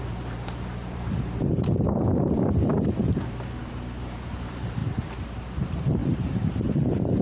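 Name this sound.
wind noise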